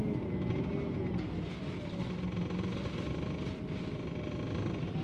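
MAN NL 273 T3 city bus's LPG engine running, its note sinking about a second in and then holding lower.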